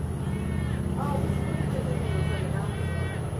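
Juvenile wood stork begging, a run of repeated nasal, pitched calls, over a steady low engine hum.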